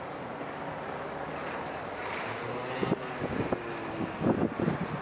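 Street noise with a motor vehicle running, a steady low rumble.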